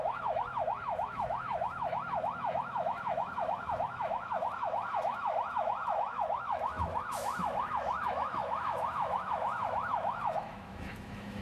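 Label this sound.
siren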